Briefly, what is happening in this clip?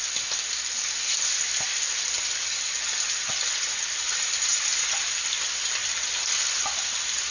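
Marinated chicken pieces frying in hot oil in a non-stick pan: a steady sizzle with scattered crackles and pops as pieces are laid in.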